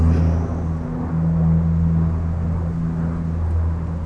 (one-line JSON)
{"date": "2011-06-23 07:20:00", "description": "Brussels, Place Loix on a windy day.", "latitude": "50.83", "longitude": "4.35", "altitude": "59", "timezone": "Europe/Brussels"}